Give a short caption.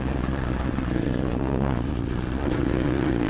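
Motocross bike engine revving hard, its pitch rising and falling again and again as the rider works the throttle around the track.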